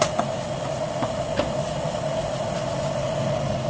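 Water and oil heating toward a boil in a Prestige electric multi-cooker pot: a steady hiss with a low hum, and a few small pops in the first second and a half.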